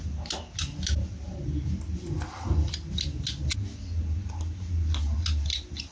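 Small sharp clicks and taps of a precision screwdriver and phone parts being handled while an opened smartphone is put back together, coming irregularly, with a louder click at the very end. A low steady hum runs underneath.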